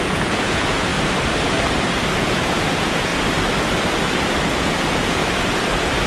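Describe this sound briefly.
Steady rush of a mountain river or waterfall.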